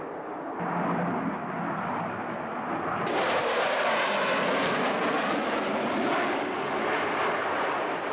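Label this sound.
aircraft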